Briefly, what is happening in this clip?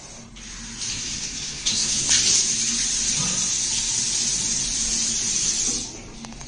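Water running from a bathroom sink tap while hands cup it to rinse a face mask off the face.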